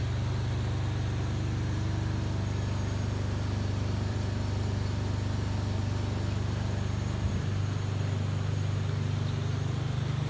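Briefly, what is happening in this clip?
Rockcreter C70-A shotcrete machine running steadily with a low mechanical hum, its note shifting briefly a couple of times.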